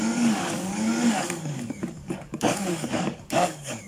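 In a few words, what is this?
blender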